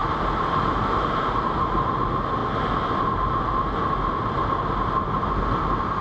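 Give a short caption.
Wind rush and the inline-four engine of a Honda CBR600F4i sportbike running at road speed, heard from a helmet-mounted camera as one steady loud roar of air and engine.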